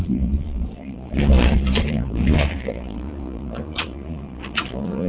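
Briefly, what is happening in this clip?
Hong Kong electric tram under way, heard from the driver's cab.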